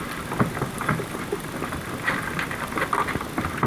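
Young puppies lapping and slurping soft food from a plate: a faint, irregular run of small wet smacks and sucks, the same noises they make when nursing, with the loudest smacks near the end.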